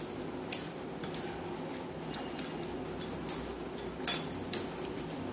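Pieces of rohu fish being hand-mixed with salt and spices in a ceramic bowl: about five light, sharp clinks against the bowl, over a faint steady hum.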